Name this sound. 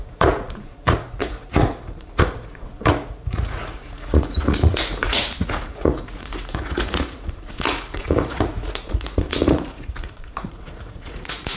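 slime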